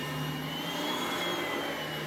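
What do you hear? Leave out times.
Vacuum cleaner running on carpet.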